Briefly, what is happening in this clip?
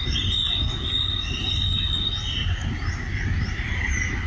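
Outdoor ambience of insects droning in steady high tones, with small birds chirping repeatedly and a low rumble underneath.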